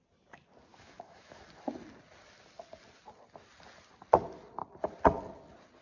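Alaskan Malamute gnawing a chew bone: scattered clicks and scrapes of teeth on the bone, with two loud crunches about a second apart near the end.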